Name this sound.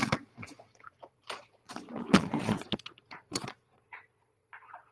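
handling noise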